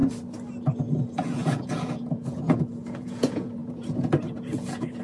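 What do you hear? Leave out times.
Handling noise as a painting canvas is set against a tabletop easel: scattered knocks and clicks.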